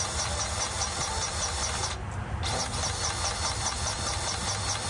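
A compact excavator's diesel engine running steadily, a loud, even low hum with a faint regular ticking over it.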